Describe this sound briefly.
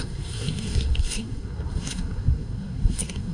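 Wind buffeting the microphone.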